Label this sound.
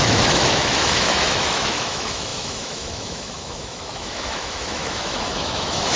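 noise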